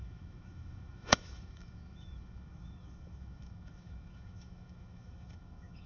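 A golf iron strikes the ball on a tee shot: a single sharp, crisp click about a second in.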